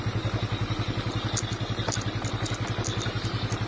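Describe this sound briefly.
Small motorcycle engine running steadily while riding along a rutted dirt track, with scattered short knocks and rattles.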